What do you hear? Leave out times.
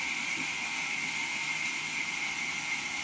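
Vertical band sawmill running steadily with a high, even hiss. A few sharp wooden knocks come at intervals as timber slabs and planks are handled and dropped.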